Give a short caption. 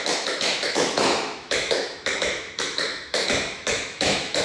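Tap dancing on a hardwood floor: a fast, continuous run of sharp taps and shuffles from tap shoes, with a few brief breaks.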